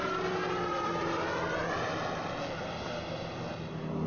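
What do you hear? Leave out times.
Electric Hangar 9 Fun Scale P-47 Thunderbolt RC model flying past on 4 cells with its stock 14x12 wood propeller.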